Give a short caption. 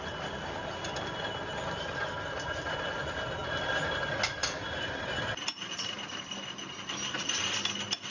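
Metal lathe turning a steel hub ring, the cutting tool squealing against the metal over the machine's steady running noise. A few sharp metallic knocks stand out.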